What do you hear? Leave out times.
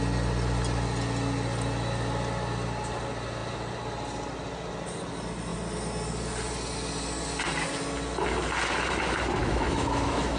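Liebherr R940 Demolition excavator's diesel engine running steadily.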